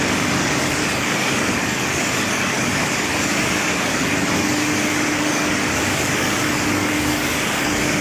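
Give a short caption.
SPC flooring crushing and milling machinery running: crusher, mill, conveyors and electric motors making a loud, even roar.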